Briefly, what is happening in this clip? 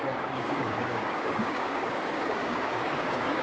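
Melendiz River running over rocks in shallow riffles.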